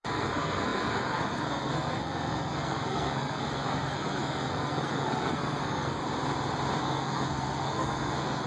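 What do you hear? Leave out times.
Fire department ladder truck's diesel engine idling steadily.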